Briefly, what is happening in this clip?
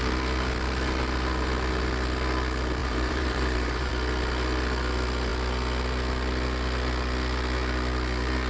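Off-road vehicle engine heard from on board while driving over sand dunes.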